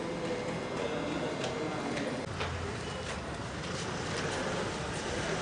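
Footsteps of a small group walking, a few scattered steps, with voices murmuring in the background.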